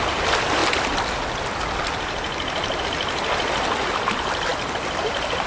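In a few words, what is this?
ship wake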